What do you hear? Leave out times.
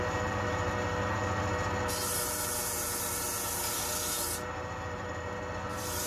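Clarke wood lathe running with a steady motor hum while sandpaper is held against the spinning turned wooden mallet, a continuous rubbing, rasping sanding sound.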